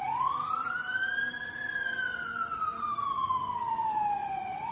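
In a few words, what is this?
siren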